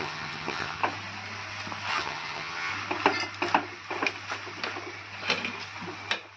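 Wooden spatula scraping and knocking against a metal pan as flattened rice is stirred into a sticky jaggery and coconut mixture, in irregular scrapes and clicks. A low steady hum underneath stops about six seconds in.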